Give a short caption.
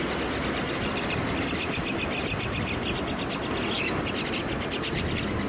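Common myna nestlings giving raspy, rapidly pulsed begging calls in repeated bouts.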